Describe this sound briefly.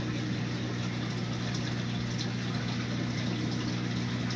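Reef aquarium's pumps and circulating water running steadily: a low hum of several steady tones under an even hiss of moving water.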